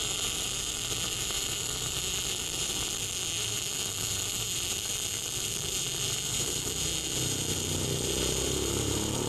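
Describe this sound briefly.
MIG welding arc from a Tenya NBC-288 welder running a continuous bead: a loud, steady sizzling crackle that starts abruptly and holds on without a break.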